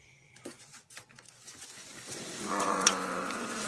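A drawn-out low vocal groan, about a second and a half long and sinking slightly in pitch, coming about halfway through, after a few faint handling clicks.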